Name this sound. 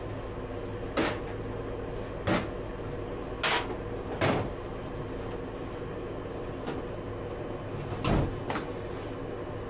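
tool chest drawer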